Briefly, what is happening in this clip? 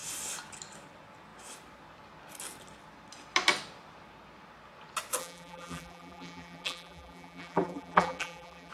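Close-miked eating sounds of a person slurping and chewing spicy fire noodles: many short wet mouth clicks and smacks.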